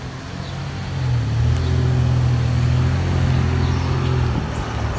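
A vehicle engine running nearby with a steady low drone that swells in about a second in and stops fairly abruptly near the end. A few faint bird chirps come as it stops.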